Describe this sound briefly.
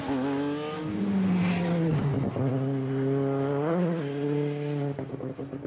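Rally car engines at full throttle on a tarmac stage, revving up and dropping back over and over through quick gear changes, as several cars pass in turn: a Porsche 911 first, a Peugeot 208 later on.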